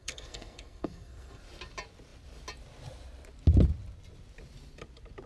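Light clicks and knocks of fishing gear and a landing net being handled in a small boat, with one heavy dull thump about three and a half seconds in.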